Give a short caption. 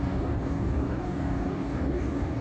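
Tatra T6A2 tram running, heard from on board.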